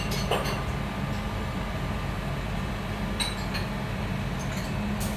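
A few light metallic clinks over a steady low hum of restaurant room noise, the last clinks coming as stainless steel bowls are handled near the end.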